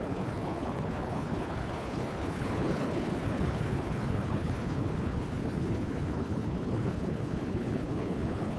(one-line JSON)
{"title": "牡丹灣, 牡丹鄉, Pingtung County - In the bay", "date": "2018-04-02 12:38:00", "description": "bay, Sound of the waves, wind\nZoom H2n MS+XY", "latitude": "22.20", "longitude": "120.89", "altitude": "2", "timezone": "Asia/Taipei"}